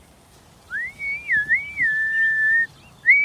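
A person whistling a tune: a note trailing off at the start, then after a short pause a rising phrase with wavering notes that settles into a long held note, and a short note near the end.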